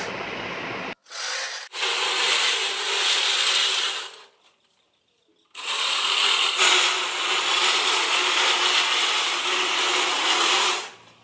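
Manual push reel mower running as it is pushed across a lawn, its spinning blade reel cutting grass with a steady mechanical noise. The noise breaks off briefly about a second in and drops out for about a second in the middle.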